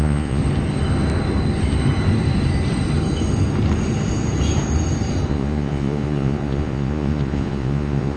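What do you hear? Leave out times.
Bombardier R142 New York subway car in motion, heard from inside the car: a steady rumble of wheels on rails.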